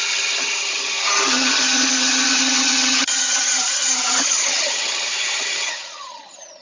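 DeWalt plunge track saw running along its guide rail, cutting through a wooden board with a steady motor whine and hiss that grows louder about one and a half seconds in. Near the end the blade winds down with a steeply falling whine, and the sound jumps abruptly twice.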